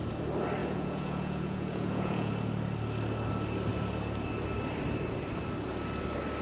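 An engine drones steadily, a low hum with a faint high whine above it.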